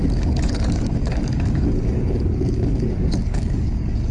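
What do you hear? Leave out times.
A DN iceboat sailing fast on clear lake ice: a steady, loud rumble and rush of the steel runners on the ice and of wind over the boat.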